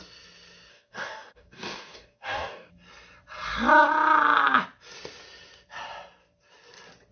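A man breathing hard in and out through an open mouth against the burn of very spicy noodles, several short breaths. About four seconds in comes one loud drawn-out groan whose pitch rises and then falls.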